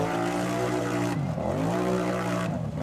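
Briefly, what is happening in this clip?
ATV engine revved hard over and over.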